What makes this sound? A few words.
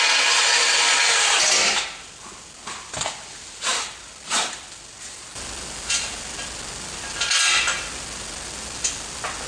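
power drill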